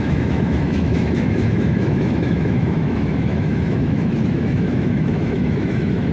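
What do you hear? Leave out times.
Heavy freight train of open gondola wagons rolling past close by: a steady rumble of steel wheels on the rails, with clickety-clack as the wheels cross rail joints.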